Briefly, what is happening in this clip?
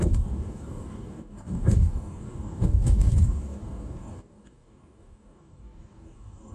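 Road and engine noise heard from inside a car cruising at highway speed, about 80 km/h.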